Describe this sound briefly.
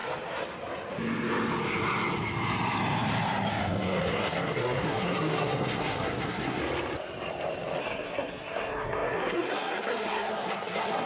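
Propeller-driven warbirds, a Supermarine Spitfire and a P-51 Mustang, flying past low with the loud, steady drone of their piston engines, the pitch sinking slightly as each passes. The sound breaks off and changes abruptly several times as one pass gives way to the next.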